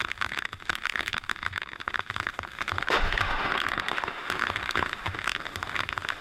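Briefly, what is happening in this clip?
Rain falling on a river, a dense, loud patter of drops close to the microphone over the wash of the water.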